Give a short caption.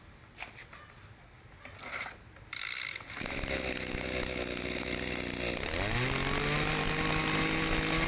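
Echo 24cc two-stroke brush cutter pull-started and running.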